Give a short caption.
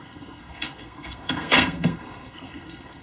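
Scissors snipping the tails of a sheer ribbon: a few faint short snips and clicks.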